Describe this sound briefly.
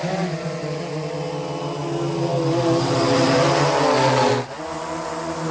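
Quadcopter drone motors and propellers humming, the pitch rising and falling.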